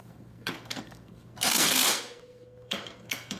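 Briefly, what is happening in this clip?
Socket ratchet clicking in short bursts as the front bumper mounting bolts are run down, four sets of loud clicking with small knocks in between.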